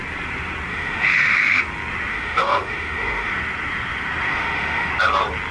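Phone speaker on a bad connection: a steady line hiss broken by short garbled bursts from the line, the loudest about half a second in.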